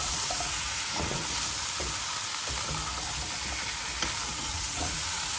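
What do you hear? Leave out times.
Potatoes, carrots and okra sizzling as they fry in oil in a nonstick pot, stirred with a spatula that scrapes and knocks against the pot now and then.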